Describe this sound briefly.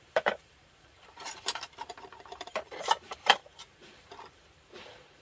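Irregular clinks and knocks of small hard objects being handled, like dishes or utensils.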